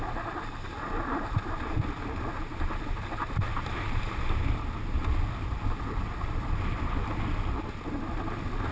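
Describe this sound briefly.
Snowboard sliding and scraping over packed snow, heard through a helmet-mounted GoPro with a steady low rumble of wind on the microphone.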